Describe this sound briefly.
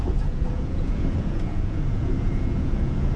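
A bus running over a rough, broken road, heard from inside the cabin: a steady low rumble with occasional knocks and rattles as it jolts over the ruts.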